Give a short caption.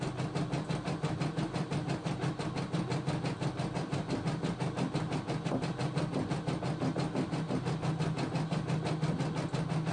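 CNY E960 computerised embroidery machine stitching out a design automatically, its needle running in a fast, even rhythm.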